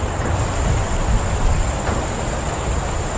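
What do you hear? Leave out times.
A steady, high-pitched chorus of insects, with a low background rush and a few faint knocks and clicks.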